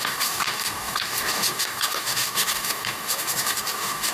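A toothbrush scrubbing coffee residue off a plastic brew-group part of a DeLonghi Magnifica coffee machine. It makes short scratchy strokes, irregular, about two or three a second.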